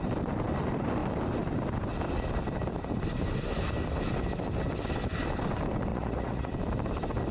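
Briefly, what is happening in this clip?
Airbus A320 jet engines at taxi power as the airliner rolls past and turns away.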